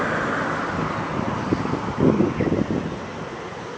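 Road traffic noise: a vehicle passing and fading away over the first second or so, then a softer steady background with a few short low sounds around the middle.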